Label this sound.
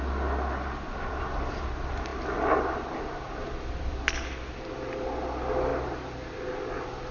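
wind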